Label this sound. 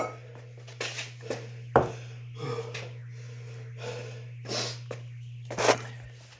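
gym equipment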